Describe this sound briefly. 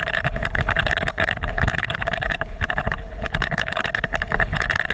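Toyota Tacoma pickup rolling along a gravel track, picked up close to its front tyre: a steady rumble of tyre and road noise with many small crackles from the gravel.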